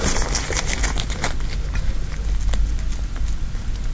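Metal loop-ended comedone extractor scooping a white plug out of a practice pimple pad: a run of small, irregular clicks and crackles from the tool working the soft material.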